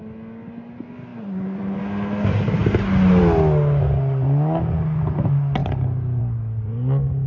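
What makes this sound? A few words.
car engine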